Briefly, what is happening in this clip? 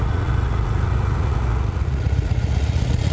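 Classic British parallel-twin motorcycle engine running at road speed, heard on board with wind rush.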